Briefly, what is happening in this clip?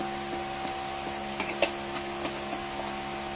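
A steady low electrical hum.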